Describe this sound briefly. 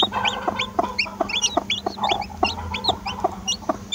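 Newly hatched chicks peeping faintly, with many short, falling peeps in quick succession.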